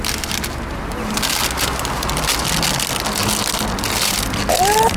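Crisp packet crinkling and tearing as it is pulled open, a rapid run of sharp crackles. Near the end, a chicken clucks a few times.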